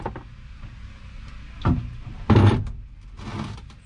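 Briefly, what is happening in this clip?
A marine cranking battery being lifted out of its compartment by its plastic handle: a run of clicks and knocks from the handle and case.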